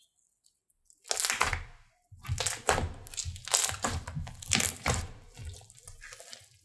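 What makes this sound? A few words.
slime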